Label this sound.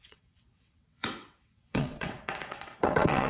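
side cutters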